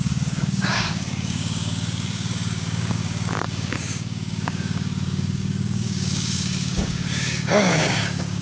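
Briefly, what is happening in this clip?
An engine running at a steady idle-like drone.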